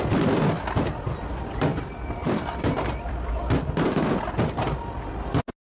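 Fireworks display: many sharp bangs of bursting aerial shells, two or three a second, over a continuous dense din and low rumble. The sound cuts off abruptly near the end.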